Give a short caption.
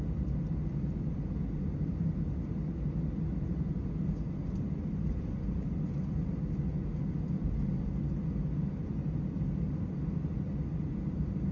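Airbus A320 taxiing, heard from inside the passenger cabin: a steady low rumble of the jet engines with faint steady tones above it.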